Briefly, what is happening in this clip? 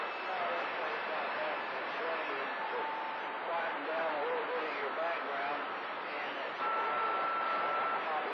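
CB radio receiving long-distance skip on channel 28: a dense bed of static with faint, garbled voices too weak to make out, and short steady whistling tones at several pitches coming and going.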